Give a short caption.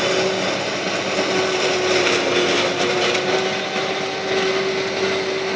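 Tractor engine working under load as it drives a trailed forage harvester chopping standing maize for silage, with the chopper's steady whirring hum.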